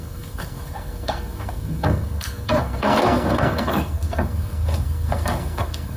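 Knocks and scrapes of a heavy battery module being turned over and shifted into place against another battery inside a motorcycle frame. A cluster of knocks about halfway through is the loudest, followed by a few lighter clicks as it settles.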